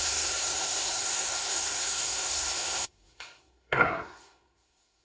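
Wood lathe running while a spinning wooden spindle is hand-sanded with sandpaper: a steady rubbing hiss over the motor's hum, which cuts off about three seconds in. Shortly after, a turned wooden leg is set down on a wooden workbench with one sharp knock, the loudest sound.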